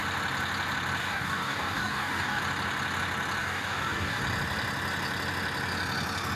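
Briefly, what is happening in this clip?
Heavy machinery's engine running steadily.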